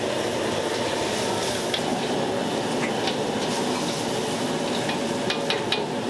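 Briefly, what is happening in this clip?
Metal cooking utensils stirring and clinking against woks and pots in a Chinese-restaurant kitchen, with a few sharp knocks, over a steady rush of kitchen noise.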